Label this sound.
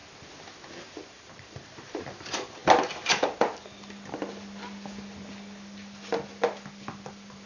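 puppies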